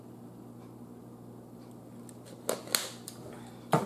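Drinking from a thin plastic water bottle: a few sharp crinkles and clicks of the plastic about two-thirds of the way in, then a short knock near the end as the bottle is set down on the table. A steady low room hum runs underneath.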